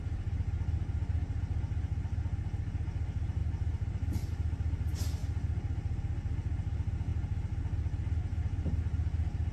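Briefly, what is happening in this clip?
Pickup truck engine idling steadily, a low hum heard from inside the cab.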